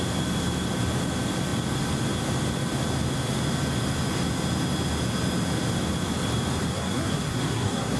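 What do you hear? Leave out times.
Industrial cooling tower and its pump machinery running.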